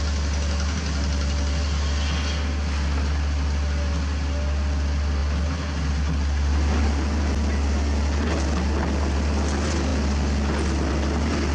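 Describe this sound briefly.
Diesel engines of Kobelco hydraulic excavators running steadily while digging rock, a constant low drone with a few faint knocks.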